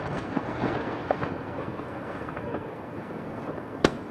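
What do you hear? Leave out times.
Aerial fireworks display.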